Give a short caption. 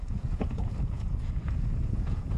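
A mountain bike descending a dirt trail at speed. Heavy wind buffets the microphone as a steady rumble, and the bike and tyres rattle and clatter irregularly over rough ground.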